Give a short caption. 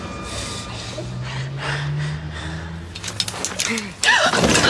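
A low steady drone.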